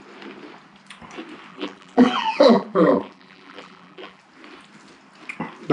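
A person's short throaty vocal outburst, two loud voiced bursts about two and three seconds in, like a cough or sputter. Quiet faint clicking of chewing fills the rest.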